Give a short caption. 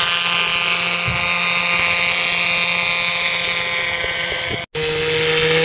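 Radio-controlled model autogyro's engine running in flight.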